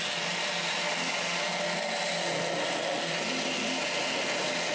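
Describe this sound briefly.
Homdox mini blender's motor running steadily as it blends a thick fenugreek paste mix.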